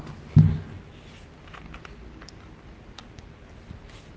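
Handling noise from a pair of pliers and a wooden dowel being picked up and gripped: one low thump about half a second in, then faint scattered clicks and taps. The rotary tool is not running.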